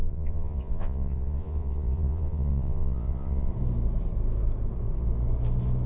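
Steady drone of a Fiat Egea's 1.6 Multijet four-cylinder turbodiesel and tyre and road rumble heard from inside the cabin as the car drives on. There is one brief click about half a second in.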